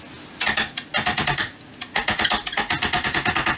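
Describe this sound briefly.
Light metal-on-metal taps of a brass hammer on a pin punch, driving the scope mount retaining pin into the rifle's rear sight base: a few scattered taps.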